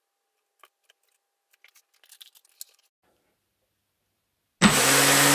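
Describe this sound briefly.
A few faint clicks.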